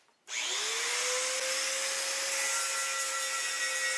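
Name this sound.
grinder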